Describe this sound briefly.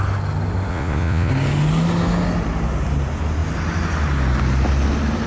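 Road traffic passing: a steady rush of vehicles.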